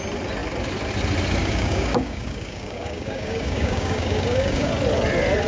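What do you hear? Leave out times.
Busy market background: voices talking in the background over a steady low engine rumble. A handful of sharp knocks, as of a blade or fish striking the wooden cutting table, stand out.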